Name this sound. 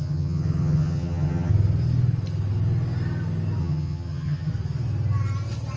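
vehicle engine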